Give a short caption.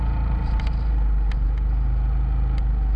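Motorcycle engine running at a steady road speed, under heavy wind rumble on the microphone.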